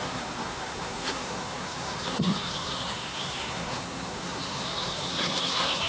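Outdoor background noise with faint, scattered bird chirps that grow a little busier near the end, and a single sharp low thump about two and a half seconds in.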